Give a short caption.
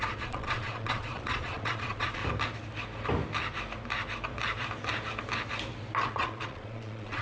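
Kitchen knife slicing a green chilli on a wooden cutting board: a rapid run of light taps of the blade on the board.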